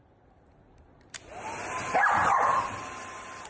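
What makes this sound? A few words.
hair dryer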